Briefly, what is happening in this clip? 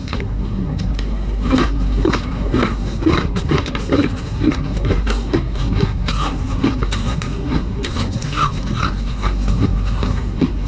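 Close-up crunching of refrozen freezer frost being bitten and chewed: dense, irregular crackling crunches throughout.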